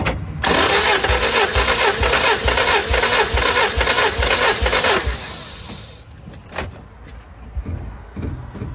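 Starter motor cranking a Toyota 2ZZ-GE four-cylinder engine with its spark plugs out and ignition and injectors disconnected, for a compression test: an even whir with a regular beat for about four and a half seconds, then it stops suddenly.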